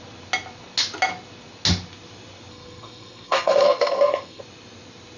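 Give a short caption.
Scattered sharp clicks and knocks of handling at a gas stove.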